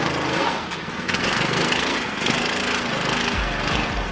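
Go kart's small single-cylinder gas engine running as the kart drives up a steel ramp into a trailer, easing off briefly about a second in.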